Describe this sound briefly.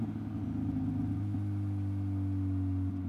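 Turbocharged four-cylinder of a Ford Focus ST with a Garrett G25-550 turbo, pulling hard in about five bursts of acceleration. Each burst brings a rising, high-pitched turbo whistle that falls away as the throttle lifts. The engine note dips briefly at each gear change between pulls.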